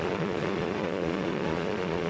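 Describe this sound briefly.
Horizontal directional drilling rig's engine and hydraulics running steadily under load.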